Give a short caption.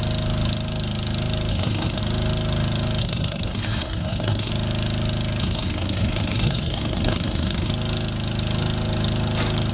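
Small engine running steadily at one speed, with a few short knocks.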